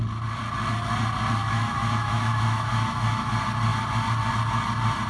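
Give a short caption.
Ford 6.0 Power Stroke V8 turbodiesel firing up on a cold start and settling into idle through a 4-inch exhaust with a 6-inch tip, with a lope at idle from a missing number-one injector.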